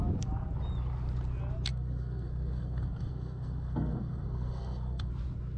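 A sportfishing boat's engine running with a steady low drone, with a few sharp clicks and faint voices over it.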